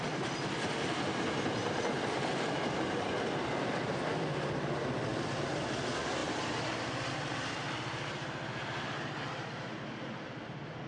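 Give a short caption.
MBTA commuter rail train passing close by.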